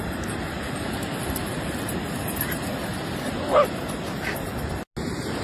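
A dog gives a short bark about three and a half seconds in, with a couple of fainter yips around it, over the steady wash of ocean surf and wind. The sound cuts out for a moment near the end.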